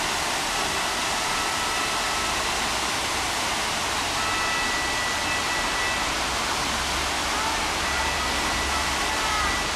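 Water rushing and splashing in a canal lock, a steady, unbroken sound of falling water.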